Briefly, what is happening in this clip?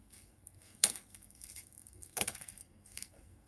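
The servo-driven paddle packer of a 3D-printed PLA model rubbish truck compacting miniature bin bags in its hopper: crinkling and crunching of plastic with sharp clicks, in spurts separated by short pauses.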